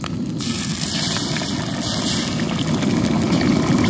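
Eggs poured from a cup into hot oil in a frying pan over a gas burner, frying with a steady sizzle that grows slightly louder toward the end.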